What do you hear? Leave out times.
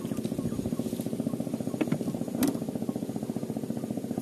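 A steady low mechanical drone with a regular, fine pulsing.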